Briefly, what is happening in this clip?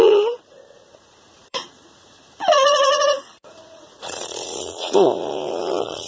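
A person's voice making monster roars and screeches for toy kaiju.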